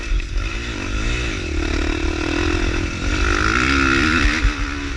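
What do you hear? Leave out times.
A 450cc four-stroke motocross bike ridden hard on a dirt track, its engine revving up and dropping back again and again.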